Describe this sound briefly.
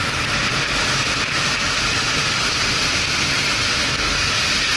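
Yamaha XT1200Z Super Ténéré's parallel-twin engine running under way, with steady wind and road noise over the on-board microphone.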